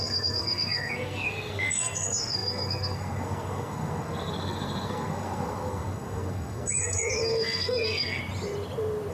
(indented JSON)
{
  "title": "Morgan Road, Reading, UK - The birds singing between the growls of the cars",
  "date": "2017-04-04 18:25:00",
  "description": "As I was walking up Kendrick Road of a fine spring evening, I noticed the air was thick with lovely birdsong so I stopped to listen. There is a wide road to the right of where I'm stood here, through which you can hear individual cars and lorries passing sporadically, with pauses in between where the resident birds can be heard singing out their wee hearts. Along with the occasional police siren. Recorded with my trusty Edirol R-09.",
  "latitude": "51.45",
  "longitude": "-0.96",
  "altitude": "62",
  "timezone": "Europe/London"
}